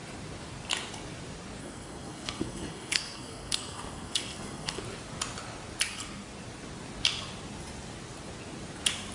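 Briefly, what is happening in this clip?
Close-miked chewing of a fresh rice-paper spring roll with shrimp and pork.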